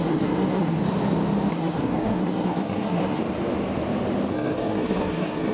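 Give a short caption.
Several go-kart engines running together as the karts lap an indoor track, a loud continuous drone that echoes around the enclosed hall.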